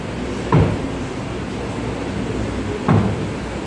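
Shoes stamping on a stage floor in a formal march: two heavy thumps, one about a second in and one near three seconds in.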